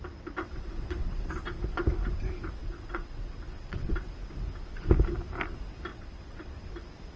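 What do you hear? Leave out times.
Fishing reel being cranked, a run of quick ticks and clicks, over a low wind rumble on the microphone.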